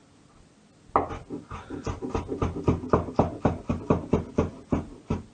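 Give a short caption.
Chef's knife chopping fresh ginger on a wooden chopping board.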